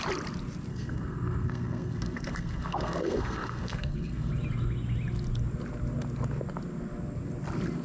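A hooked smallmouth bass splashing briefly at the surface at the start, then faint water sounds around the kayak with scattered light clicks as the line is brought in.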